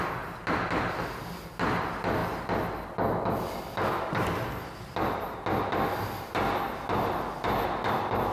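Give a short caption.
Chalk tapping and scratching on a blackboard as an equation is written out.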